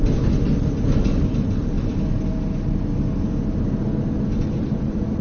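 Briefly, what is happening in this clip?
Inside a MAZ-103 city bus under way: steady engine and road rumble, the engine note drifting up and down with speed.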